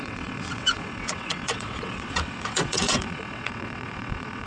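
Scattered sharp clicks and knocks as a fish is handled in a landing net and the gear is set down in a boat, with the loudest knocks about three seconds in.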